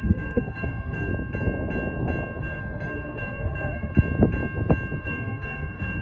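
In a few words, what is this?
train horn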